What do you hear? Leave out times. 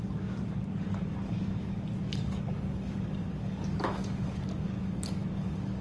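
Chewing and biting of French-bread hoagie sandwiches close to the microphone: scattered short wet smacks and crunches over a steady low hum.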